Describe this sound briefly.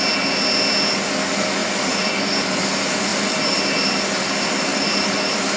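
Steady whooshing machine drone with a faint high whine held on top, unchanging throughout.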